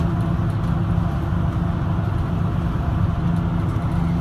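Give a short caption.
A bus's diesel engine running and road rumble, heard from inside the cabin while the bus drives along.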